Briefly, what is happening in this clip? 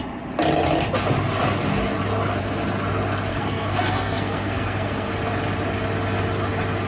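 Miele W5877 washing machine running.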